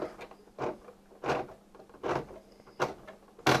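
Hand-turned plastic gear train of a clone-brick elevator mechanism clicking and clacking, about one sharp click every three-quarters of a second with fainter ticks between. The nearly 20 meshing gears run stiffly, and the loudest click comes near the end, just as the lift snags.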